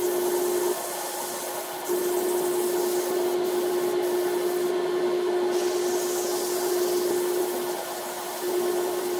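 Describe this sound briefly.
Wood lathe running with a steady hum while abrasive paper is held against a spinning magnolia hollow form, giving a rubbing hiss that swells and fades several times.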